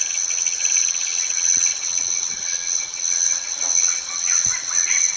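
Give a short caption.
Steady, high-pitched chorus of insects trilling without a break, with a few short chirps over it.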